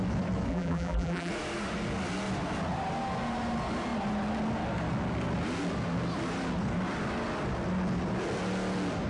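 Monster truck's supercharged V8 engine revving up and down repeatedly as the truck drives around the dirt arena, very loud.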